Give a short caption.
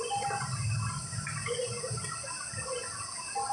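Low background noise in a pause of a Quran recitation: a faint low hum and a steady high hiss, with faint scattered short sounds.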